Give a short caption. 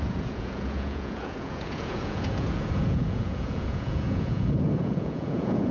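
Steady rumble of city street traffic.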